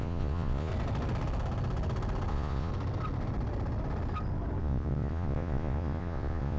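Motorcycle engine running close to the microphone, a loud, steady, rapid pulsing.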